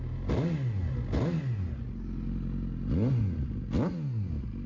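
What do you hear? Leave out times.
Suzuki GSX-R1000's inline-four engine idling through an aftermarket Scorpion exhaust.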